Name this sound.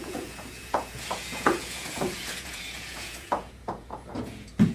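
robot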